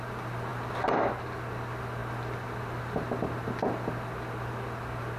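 Gear on a duty belt handled on a workbench: one sharp knock about a second in, then a few light clicks and a tap a little before four seconds, over a steady low hum.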